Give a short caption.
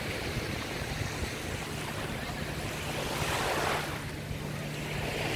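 Small waves breaking and washing up a sandy beach: a steady wash of surf that swells several times as each wave runs in.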